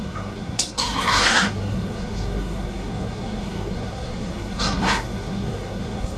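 A spatula scraping and stirring bean sprouts and tofu in a wok. There are a few short scrapes, the loudest about a second in and another about four and a half seconds in, over a steady low hum.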